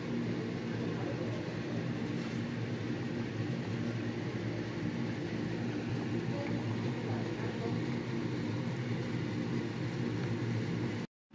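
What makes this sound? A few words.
boiling curry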